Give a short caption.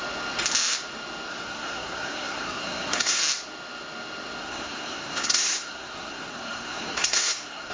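Repeated short, harsh metal-working strokes on steel bumper brackets.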